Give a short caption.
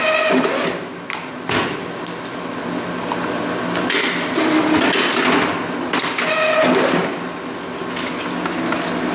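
Polychem PC102 semi-automatic plastic strapping machine running with a steady hum. Several times it goes through a strapping cycle, a burst of whirring and clicking as it draws a plastic band tight around a box and feeds out fresh strap.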